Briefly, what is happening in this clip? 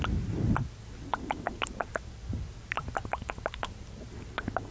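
Close-miked ASMR mouth sounds.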